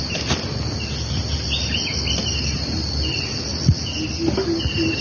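A steady high-pitched chorus of insects, with short trilled calls repeating now and then. A single brief thump about four seconds in is the loudest moment.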